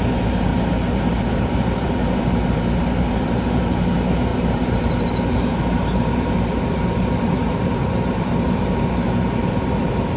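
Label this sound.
rumble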